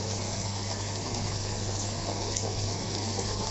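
Hot oil sizzling and bubbling steadily around a bhatura deep-frying in a kadhai, with small scattered crackles, over a low steady hum.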